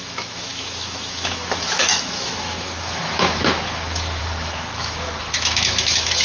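Bread slices topped with minced pork deep-frying in a steel wok of hot oil: the oil sizzles and crackles, thickening into dense popping near the end. There are a few sharper clicks and scrapes about two and three and a half seconds in, over a low steady hum.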